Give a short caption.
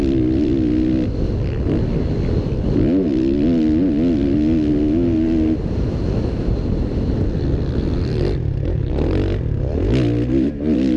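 Kawasaki motocross bike's engine under hard riding, heard from on the bike: the pitch climbs and drops over and over as the throttle is opened and shut through a lap, with short lifts off the throttle.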